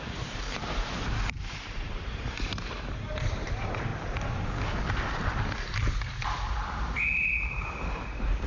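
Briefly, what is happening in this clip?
Hockey skates carving and scraping on the ice, with air rushing over the helmet-mounted camera's microphone and sharp clacks of sticks and puck.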